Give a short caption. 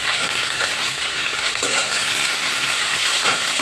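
Chopped vegetables (potato, peas, cabbage, carrot) sizzling in hot oil in a kadhai, stirred with a spatula that scrapes and clicks against the pan.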